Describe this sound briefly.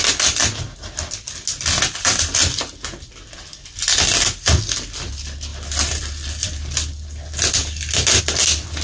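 Plastic wrap and tape being peeled and unwound from around the top of a plastic plant pot, crinkling and crackling in short bursts with pauses between.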